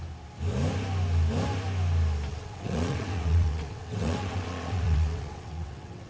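A Ram 1500 Rebel's 5.7-litre V8 fires up with a puff of smoke from the dual exhaust tips. It is then revved four times, each rev rising and falling back, before it settles to an idle.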